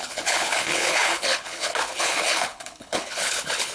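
Inflated white Qualatex latex balloon rubbing and creaking against the hands as a scrap is twisted and tied together, with a few short sharp squeaks about two and three seconds in.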